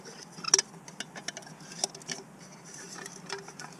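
Light clicks and taps of a small camping pot being handled, its folding handle and rim knocking, with the sharpest click about three-quarters of a second in.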